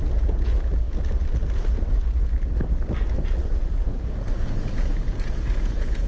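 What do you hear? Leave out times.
Four-wheeled e-bike rolling over cobblestones: a continuous rumble and jittery rattle from the tyres and frame, with wind buffeting the camera microphone.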